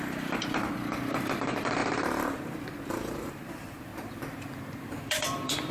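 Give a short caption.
A ratchet wrench clicking in a quick run as it turns a bolt on a scooter engine.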